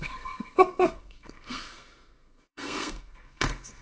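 A man's short laugh and a breathy exhale, then light knocks and rustles of hands handling a cardboard box on a table, with a sharp click near the end.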